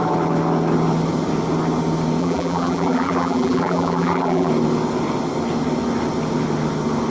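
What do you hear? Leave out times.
Class 450 Desiro electric multiple unit pulling away over pointwork, giving a steady low hum.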